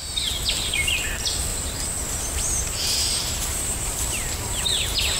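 Forest ambience: several small birds chirping with short falling calls, scattered throughout, over a steady low rumble and a faint steady high hiss.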